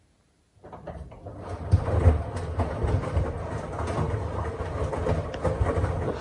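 Washing machine starting up from silence about a second in: the drum begins to turn and builds within a second into a steady low rumble with irregular knocks.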